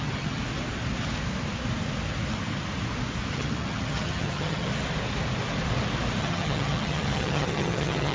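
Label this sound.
stream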